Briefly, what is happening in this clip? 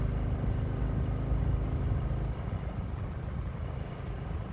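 Small motorcycle engine running steadily while riding along a road, with wind and road noise.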